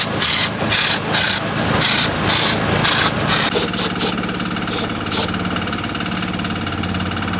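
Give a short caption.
Compressed-air stucco hopper sprayer blasting stucco onto a block wall, its trigger pulsed on and off in short bursts.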